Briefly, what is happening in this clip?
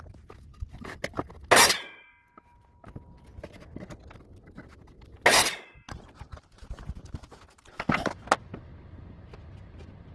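Baseboard trim being cut on a miter saw and fastened with a nail gun: two short loud cuts with the blade ringing after.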